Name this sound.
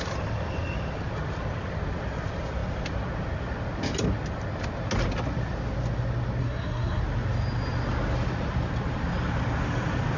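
car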